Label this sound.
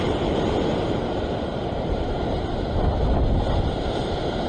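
ocean surf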